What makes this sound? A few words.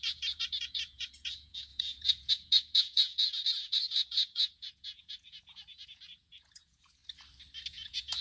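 animal chorus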